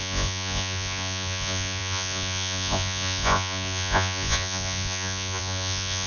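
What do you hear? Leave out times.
Pork pieces sizzling steadily as they fry in their own rendered fat in a pan, stirred now and then, with scattered sharp clicks and pops from the utensil against the pan and spattering fat.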